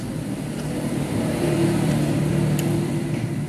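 A motor vehicle's engine going past, a steady hum that swells about a second in and fades near the end, with one light clink of cutlery.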